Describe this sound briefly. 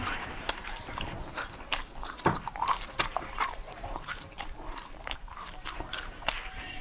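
Biting into and chewing a tall cylinder of firm green jelly: a dense run of sharp, irregular clicks.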